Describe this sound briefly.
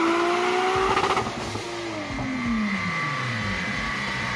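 Turbocharged VR6 engine of a Volkswagen Golf IV R32 in a full-throttle dyno pull.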